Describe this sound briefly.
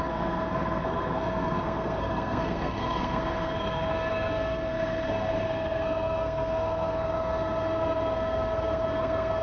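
Helicopter in flight, heard from inside the cabin: a steady drone with a constant whine over it.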